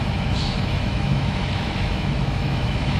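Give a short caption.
Steady low mechanical hum with fixed tones through it, unchanging throughout.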